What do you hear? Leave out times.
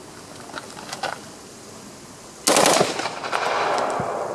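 M4 carbine firing two short fully automatic bursts of 5.56 mm rounds.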